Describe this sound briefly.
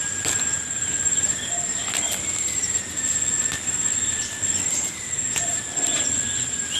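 Steady high-pitched insect trill, with short bird chirps now and then and a few scattered clicks of handling.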